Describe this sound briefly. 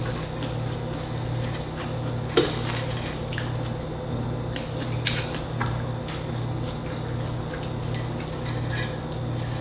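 Metal tongs clicking and scraping against the wire grate of a small charcoal grill as large shrimp are turned and lifted, in scattered sharp clicks. A steady low hum pulses evenly underneath.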